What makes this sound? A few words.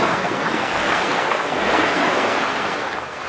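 sea waves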